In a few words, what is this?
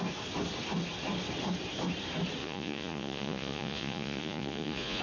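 steam locomotive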